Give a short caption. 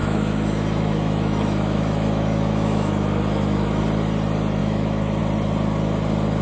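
1989 John Deere 316 garden tractor's Onan 16 HP 782 cc flat-twin engine running at a steady speed while the tractor is driven along.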